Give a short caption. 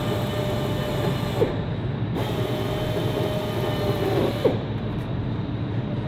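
Crimping machine working the edge of a metal skin panel to shrink it.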